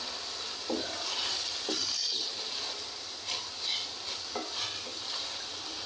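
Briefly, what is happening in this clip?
Diced liver and sliced onions frying in a stainless steel pan, with a steady sizzle. A spatula stirs them, scraping across the pan several times at irregular moments.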